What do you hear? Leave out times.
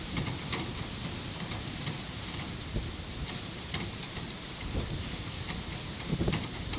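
Strong wind of about 28 mph with rain: a steady hiss and a rough low rumble of wind on the microphone, with scattered sharp ticks of drops striking close by.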